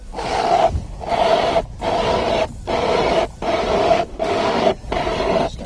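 Large hand ice saw cutting through lake ice between auger holes, rasping in steady back-and-forth strokes, roughly one and a half a second.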